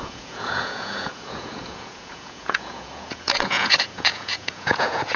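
Handling noises of fishing tackle as a lure is pulled in by hand: soft rustling and scattered sharp clicks, the loudest a quick double click about three seconds in.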